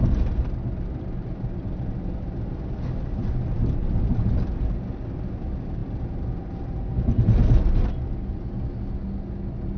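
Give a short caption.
Steady engine hum and tyre and road noise heard from inside a car driving in city highway traffic.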